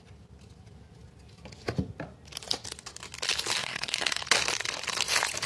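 A trading-card pack wrapper being torn open and crinkled, starting about three seconds in, after a couple of light clicks from cards being handled about one and a half seconds in.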